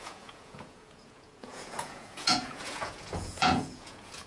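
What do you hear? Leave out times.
A handful of short knocks and clatters of hard objects being handled in a small tiled bathroom.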